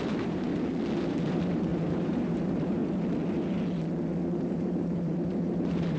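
Steady drone of piston-engined bomber aircraft on an old newsreel soundtrack, an even low hum with no break.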